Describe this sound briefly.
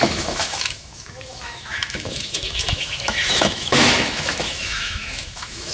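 Long-tailed macaques calling at close range in short, uneven bursts.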